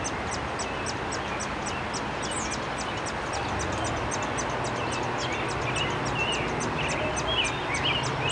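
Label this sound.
songbird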